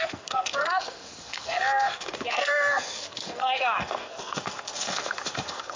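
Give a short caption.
Hoofbeats of a horse cantering on grass, with a raised voice calling out repeatedly over them.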